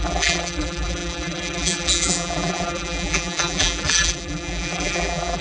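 Small metal clicks and clinks of lock picks against a clear acrylic practice padlock as the tool is pulled out and the lock is handled, with the loudest sharp click about three and a half seconds in, over a faint steady hum.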